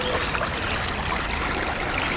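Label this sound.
flowing water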